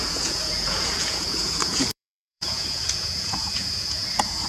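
Steady high-pitched drone of insects with a few faint clicks. It cuts out completely for about half a second near the middle, then carries on unchanged.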